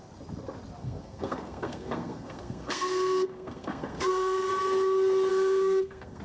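Steam Elephant replica locomotive's steam whistle blowing: a short blast, then a longer, louder one, a chord of several tones, over the locomotive's running noise.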